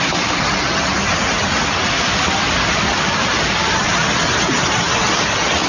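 Steady hiss of noise without speech, even in level throughout.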